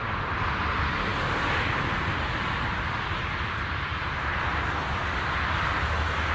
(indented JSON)
{
  "title": "ratingen, autobahn A52. höhe kaiserswerther str",
  "description": "verkehrsgeräusche der A52, nachmittags\nfrühjahr 2007\nsoundmap nrw:\nsocial ambiences/ listen to the people - in & outdoor nearfield recordings",
  "latitude": "51.30",
  "longitude": "6.81",
  "altitude": "45",
  "timezone": "GMT+1"
}